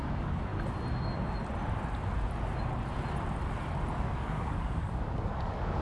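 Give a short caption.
City street traffic: a steady mix of car engines and tyre and road noise, heaviest in the low rumble.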